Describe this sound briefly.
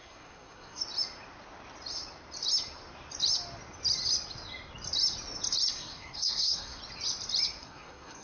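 A baby chick peeping in quick runs of short, falling notes.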